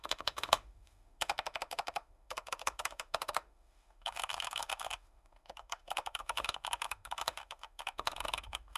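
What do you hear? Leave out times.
Razer BlackWidow V4 Pro full-size mechanical keyboard with Razer Yellow linear switches being typed on. Short runs of keystrokes with pauses come first.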